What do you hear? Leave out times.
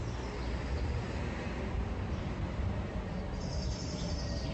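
City street ambience.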